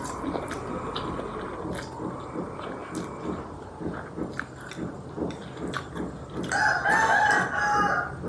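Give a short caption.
Close-up chewing and slurping of spicy instant noodles, in a steady rhythm of soft wet mouth sounds.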